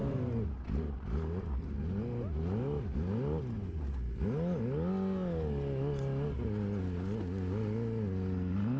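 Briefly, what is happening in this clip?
Sportbike engines revving, the pitch rising and falling several times.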